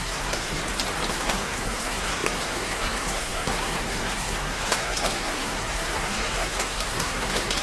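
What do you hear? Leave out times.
Steady rain falling, an even hiss with many small scattered drop hits. It stays level throughout, with no thunder.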